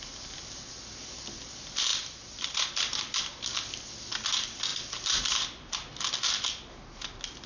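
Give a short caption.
Speedcube (3x3 Rubik's cube) being turned fast by hand: the plastic layers click in rapid runs of turns, broken by brief pauses.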